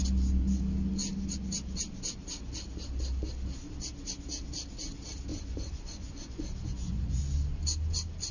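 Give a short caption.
Felt-tip marker scribbling back and forth on paper to colour in a shape.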